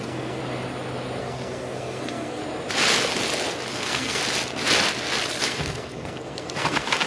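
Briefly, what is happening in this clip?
Plastic trash bags and packaging rustling and crinkling as a gloved hand rummages through a dumpster full of bagged rubbish, in repeated bursts over a steady low hum.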